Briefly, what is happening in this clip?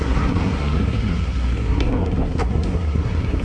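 Can-Am Renegade XXC 850 ATV's V-twin engine idling steadily.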